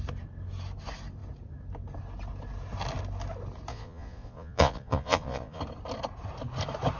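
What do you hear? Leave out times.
Handling sounds of a child car seat being fitted in a car: scraping and rustling over a low hum.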